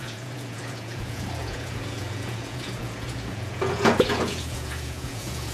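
Hot oil in a deep fryer sizzling steadily around a battered ice cream ball, over a steady low hum. A short clatter about three and a half seconds in, as the mesh strainer works in the fryer.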